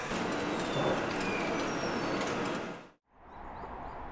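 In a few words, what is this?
factory ambience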